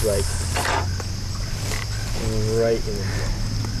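Insects trilling steadily as a thin, high, unbroken tone over a low steady rumble, with a few spoken words.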